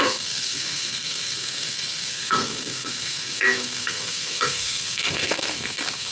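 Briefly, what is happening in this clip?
Diced ingredients sizzling in oil in a nonstick wok, stirred with a wooden spoon whose strokes scrape and tap against the pan.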